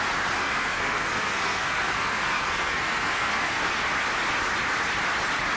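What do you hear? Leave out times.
Audience applauding.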